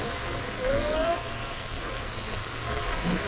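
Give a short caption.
Steady rush of creek water flowing around a floating inner tube.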